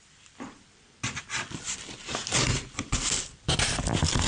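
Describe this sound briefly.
Scissors slitting the packing tape on a cardboard box, the blade scraping and rasping along the tape and cardboard.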